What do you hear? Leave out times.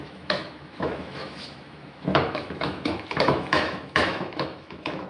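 A utensil mashing and stirring soft mashed sweet potato in a non-stick pot, giving a run of irregular knocks and scrapes against the pan's sides and bottom.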